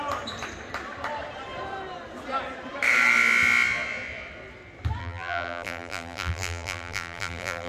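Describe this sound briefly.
Indoor basketball game: sneakers squeaking on the hardwood gym floor and the ball bouncing, with spectators' voices.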